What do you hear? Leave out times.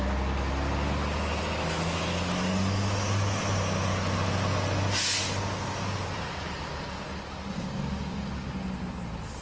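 Fire trucks' diesel engines running as the apparatus pull past, with short hisses of air brakes a few times.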